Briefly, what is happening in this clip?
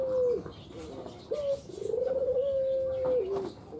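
Albino ringneck dove (Barbary dove) cooing.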